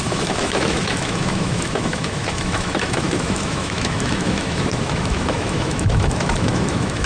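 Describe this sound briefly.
Steady thunderstorm rain.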